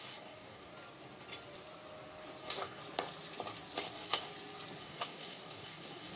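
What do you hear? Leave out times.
Cashews, raisins and a bay leaf sizzling in hot ghee in a metal wok.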